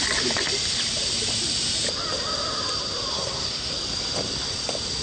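Steady high-pitched insect drone over a light outdoor hiss, with a few light clicks of handling about half a second in.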